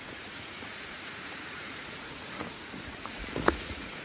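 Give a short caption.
Steady rushing hiss of flowing water from a nearby cascade or stream.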